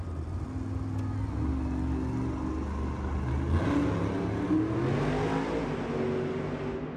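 Monster truck's supercharged V8 engine running and revving as the truck drives off across the dirt track, its pitch climbing about three and a half seconds in and again near the end.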